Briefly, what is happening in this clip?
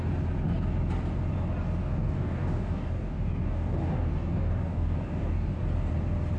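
Forklift engine idling steadily, with a few short knocks and clanks from the work in the container.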